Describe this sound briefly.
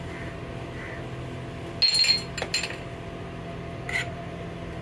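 A steel spoon clinking against a metal pot of milk on the heat. There are a few separate clinks.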